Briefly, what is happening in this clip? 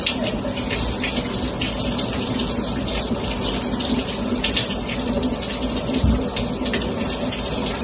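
Kitchen tap running steadily while hands are washed under the stream.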